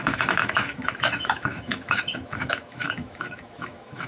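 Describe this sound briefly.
Crosshead screwdriver unscrewing small screws from a hard plastic toy shell: quick runs of clicks and creaks as the driver tip and screw turn in the plastic.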